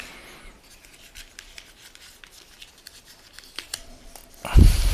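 A printed paper leaflet being picked up and handled: soft rustling and small paper clicks, then a loud rustle with a low thump near the end as it is turned over close to the microphone.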